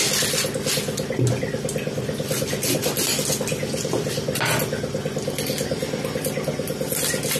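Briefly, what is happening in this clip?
Small kitchen knife clicking and scraping against a small onion as it is peeled by hand.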